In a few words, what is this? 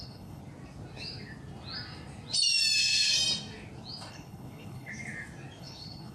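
bird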